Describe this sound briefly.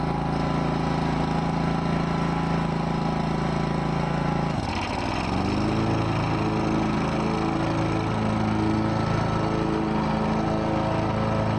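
Bunton 36-inch hydrostatic walk-behind mower's engine running steadily.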